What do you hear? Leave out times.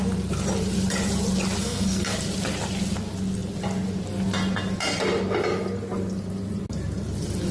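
Pork pieces sizzling as they fry in oil in an aluminium kadai, with a metal ladle scraping and knocking against the pan now and then. A steady low hum runs underneath.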